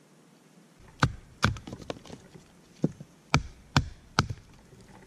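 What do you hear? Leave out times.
Sharp wooden knocks and chops, irregular and coming in clusters, of sticks being split into kindling with a blade on a log.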